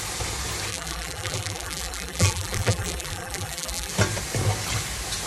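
Balls of glutinous rice dough frying in a pan of hot oil: a steady sizzle with about seven sharp pops and spatters at irregular intervals, the oil popping as the dough fries.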